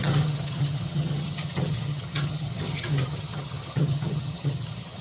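Cardamom-tempered oil sizzling under a layer of rice in a hot pot, with scattered light clicks and taps as sugar is sprinkled over the rice.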